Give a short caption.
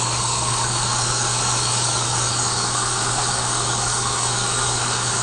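Bathroom tap running into a sink.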